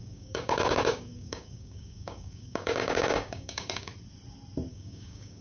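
Small plastic toy camera being handled, giving two short bursts of rapid plastic clicking, a rattle like a ratchet, followed by a few light single taps of plastic.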